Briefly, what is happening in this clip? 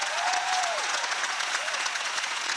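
Large crowd applauding, a dense sustained clatter of many hands clapping.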